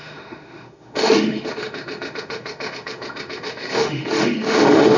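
A person imitating a car engine with the mouth: a buzzing lip flutter that starts about half a second in, pulsing about ten times a second, swelling louder near the end and then cutting off.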